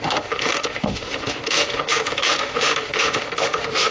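Socket ratchet clicking in quick, uneven strokes as the 10 mm nuts and bolts holding the car's kick panel and ECU are undone, with one louder knock about a second in.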